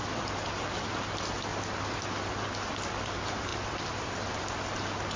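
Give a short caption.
Steady rain falling, with scattered drops ticking on a surface, over a low steady hum.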